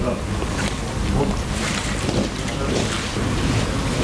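Wind buffeting the microphone outdoors, a steady low rumble with scattered brief ticks and rustles.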